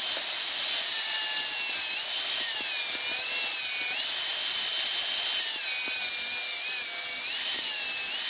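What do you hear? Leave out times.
Angle grinder with a thin cutting disc slicing through an aluminium sheet: a continuous high-pitched whine mixed with the hiss of the cut. The pitch dips and recovers again and again as the disc bites into the metal and eases off.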